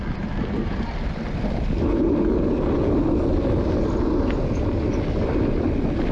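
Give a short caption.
Mountain bike rolling along a gravel trail.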